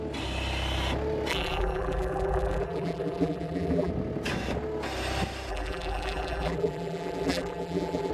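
Skid steer loader engine running steadily, its note stepping up and down in pitch several times.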